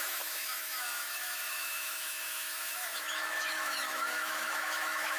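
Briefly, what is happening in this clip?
Laser cutter cutting a wooden sheet.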